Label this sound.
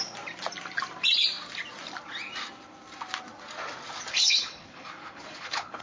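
lovebird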